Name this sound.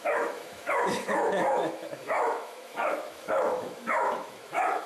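dog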